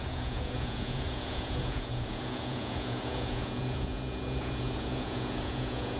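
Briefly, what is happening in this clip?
Steady rushing noise of a large fuel fire being hit by a hose jet, over the even hum of a fire pump engine running at high pressure.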